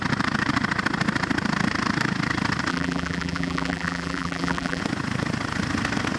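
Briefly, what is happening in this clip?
CH-46E Sea Knight tandem-rotor helicopters coming in to land: a steady, loud din of rotor and engine noise.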